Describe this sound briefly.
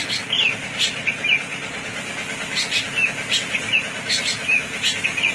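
Serkele songbird singing continuously (ngacor).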